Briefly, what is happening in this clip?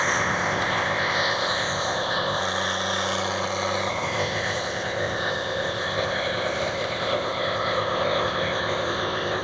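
Tracked tractor's diesel engine running steadily under load, pulling a Horsch Joker RT25 high-speed compact disc through the soil at about 9 mph. The sound grows gradually louder as the rig comes up close.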